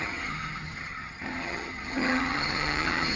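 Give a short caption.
Kawasaki KX250F motocross bike's four-stroke single-cylinder engine being ridden hard round a dirt track, revving up and dropping back again and again as the throttle is worked through the corners and gears.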